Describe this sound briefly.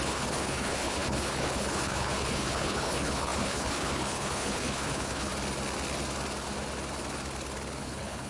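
Helicopter cabin noise, the engine and rotor heard from inside the cockpit on landing.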